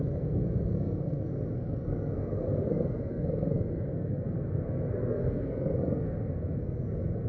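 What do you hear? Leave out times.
Small motorcycle riding along, its engine running under a steady rumble of road and wind noise.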